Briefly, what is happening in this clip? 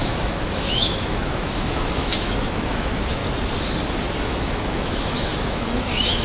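A small songbird calling.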